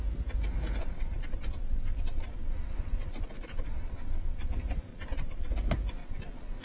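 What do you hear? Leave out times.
Typing on a computer keyboard.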